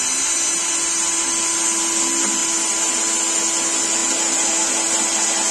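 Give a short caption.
Electric drill boring holes in wood.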